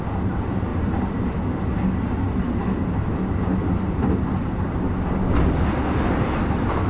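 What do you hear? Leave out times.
Interior of a Nishitetsu Tenjin-Ōmuta Line limited express train running along the line: a steady rumble of wheels and running gear with a low hum and a few faint clicks.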